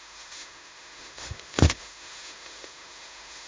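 Footsteps through undergrowth with faint rustling, and a sharp, loud thump about two seconds in, just after a smaller one.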